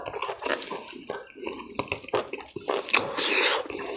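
Bare hand mixing and squishing cooked rice with boiled pork and cabbage on a plate. It gives irregular wet, sticky squelches and soft clicks, with a fuller squelch about three seconds in.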